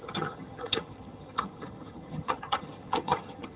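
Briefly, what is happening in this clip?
Scattered small clicks and taps of a screwdriver, screws and fingers on a PS4 Pro's plastic chassis and cooler fan as the fan is unscrewed and freed.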